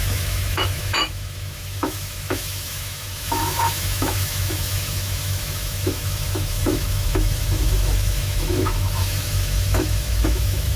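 Chopped tomatoes frying in oil with a spiced masala in a pan, sizzling steadily, while a steel slotted spatula stirs and scrapes through them. The spatula taps and clicks against the pan now and then, loudest about a second in.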